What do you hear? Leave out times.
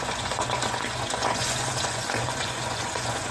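Food frying and sizzling in a pan on the stove, with scattered clicks of a utensil stirring against the pan.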